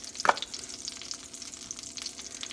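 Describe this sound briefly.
Butter and olive oil sizzling and crackling in a frying pan over a faint steady hum.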